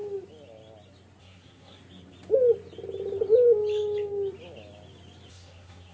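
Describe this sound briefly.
Male puter pelung, a long-voiced strain of Barbary dove, cooing as it bows and nods its head.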